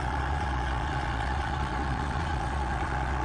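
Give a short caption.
Freightliner Classic semi-truck's diesel engine idling steadily with a deep, even drone.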